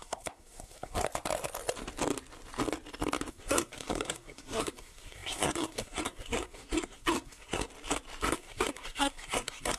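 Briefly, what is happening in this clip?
Basil-seed ice crunching and clicking in quick, continuous crackles.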